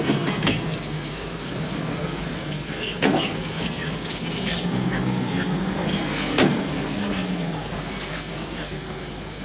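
Birds chirping over a steady hiss, with a car engine idling low that fades out near the end. Two sharp knocks, about a third and two thirds of the way through, as car doors are shut, the second the louder.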